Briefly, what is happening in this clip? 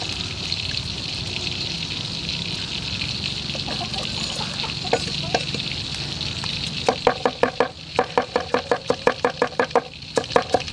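Meat cleaver striking a wooden stump chopping block while cutting garlic: single knocks now and then as cloves are sliced.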